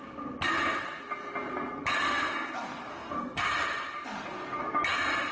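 A trap bar loaded with 420 lb of iron plates clanks on the rubber mat with each deadlift rep. There are four sharp metallic clanks about one and a half seconds apart, each ringing briefly.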